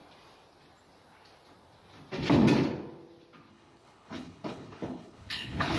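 A loud bang about two seconds in, with a brief ring after it, then clattering knocks and rustling from objects being handled.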